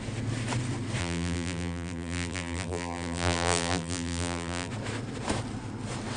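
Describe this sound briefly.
Irregular rustling and scraping as a hand works the oxygen sensor wire's rubber grommet into its hole in the car's floor pan, a jacket sleeve brushing close by, over a steady low hum.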